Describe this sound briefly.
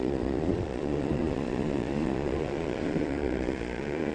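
Ocean surf breaking and washing up a sandy beach: a continuous rushing that slowly swells and eases.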